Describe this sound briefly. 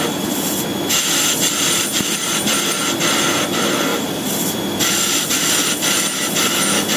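CNC lathe grooving an aluminium bar: the spindle runs with a steady low hum while the grooving tool cuts in repeated passes.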